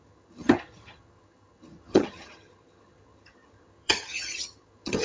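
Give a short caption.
Chef's knife cutting papaya on a cutting board.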